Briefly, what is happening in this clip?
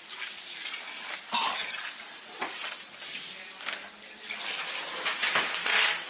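Kitchen clatter: utensils, dishes and pans knocking and clinking at irregular moments over a hiss, with voices in the background.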